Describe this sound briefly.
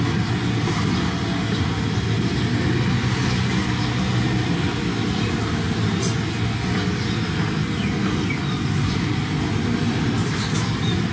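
Steady low rumbling background noise with faint clicks and rustles scattered through it.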